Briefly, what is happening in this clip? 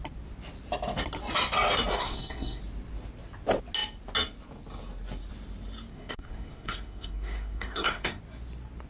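Metal ladle and spoons clinking and scraping against metal pots and ceramic bowls as stew and rice are dished up, in scattered separate clinks.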